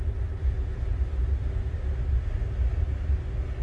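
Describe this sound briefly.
Steady low rumble of running machinery in a ship's engine room, with a faint steady hum above it.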